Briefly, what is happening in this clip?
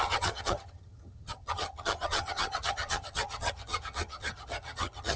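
Fresh ginger root being grated on a stainless steel box grater.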